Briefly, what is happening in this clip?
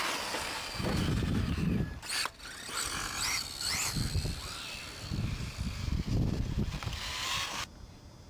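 Radio-controlled cars racing on asphalt, their motors whining up and down in pitch as they speed up and slow down.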